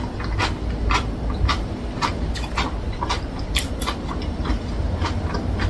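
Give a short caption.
A person chewing food close to the microphone: irregular crisp crunches and wet clicks of the mouth.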